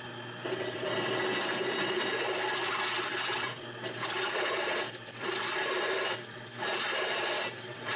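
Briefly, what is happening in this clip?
Drill press running, its twist drill bit cutting into a steel plate to enlarge a hole: a steady motor hum under a harsh scraping cutting noise.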